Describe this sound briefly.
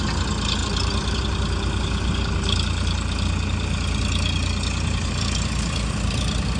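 Diesel engines running steadily: a JCB backhoe loader idling and a farm tractor pulling away with a trolley loaded with earth.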